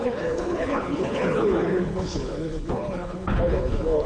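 Indistinct shouting voices in a boxing hall, with one sharp thud of a boxing glove punch landing about three and a half seconds in.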